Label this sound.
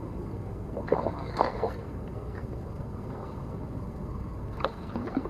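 fish splashing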